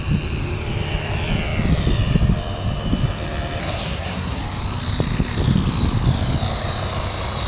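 Radio-controlled model airplane's motor whining high overhead, its pitch sweeping down as it passes about one to two seconds in, then holding steady as it flies low over the field.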